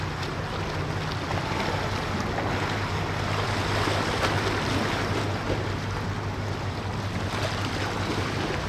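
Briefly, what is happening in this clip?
Sea water rushing and lapping, with a steady low hum of a ship's engines underneath.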